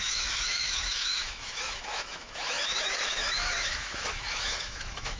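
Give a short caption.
Brushless electric motor and geared drivetrain of an Arrma Kraton EXB RC truck on 6S, whining as it is throttled. The pitch swings up and down.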